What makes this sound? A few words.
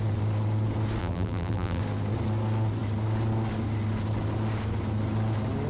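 race car engine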